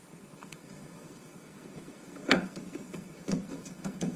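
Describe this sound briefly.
Hands trimming back the insulation on tail-light wires and handling the plastic tail-light housing: rustling and scraping, broken by a handful of sharp snips and clicks at irregular intervals.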